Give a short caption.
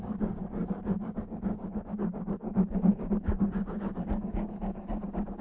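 Fingernails scratching fast and roughly over a foam microphone windscreen: a dense, continuous scratching close on the mic.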